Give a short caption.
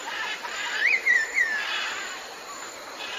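Several birds calling.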